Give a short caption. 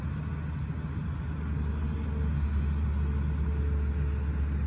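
Cummins diesel engine of a Hyundai R210 crawler excavator running steadily with a low, even rumble while the upper structure slews and the boom and arm move.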